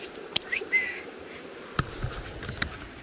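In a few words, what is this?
stream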